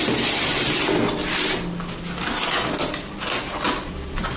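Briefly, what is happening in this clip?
Cardboard box being opened and unpacked by hand: irregular scrapes, knocks and rustles of cardboard and paper.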